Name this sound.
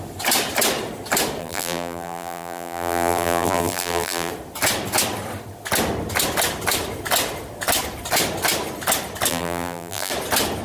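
nail gun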